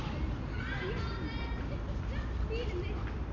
Beside the playground, Jacobystraße, Berlin, Germany - Beside the playground and the parked cars
Residential apartment blocks start very close to the concrete expanse of Alexanderplatz and the huge roads of the area. Once inside surrounded by the multi-storey buildings it is a different, much quieter, world, of car parks, green areas, trees and playgrounds. The city is very present at a distance. Sirens frequently pass, shifting their pitch at speed. But there is time for the children, rustling leaves and footsteps, even an occasional crow or sparrow.
Deutschland, 9 September 2021, ~17:00